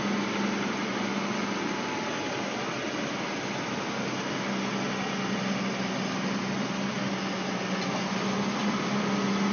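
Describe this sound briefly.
Forklift engine running steadily under load, a low even drone, as it tows a helicopter on a tow bar.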